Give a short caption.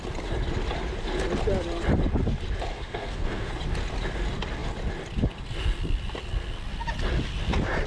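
Cyclocross bike rolling fast over bumpy grass, with a steady rumble of wind buffeting the camera microphone and frequent rattles and knocks from the bike as it jolts over the ground.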